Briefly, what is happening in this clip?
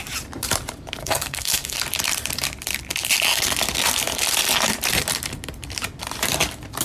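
A foil trading-card pack wrapper (2020-21 O-Pee-Chee Platinum hockey) being torn open and crinkled by hand.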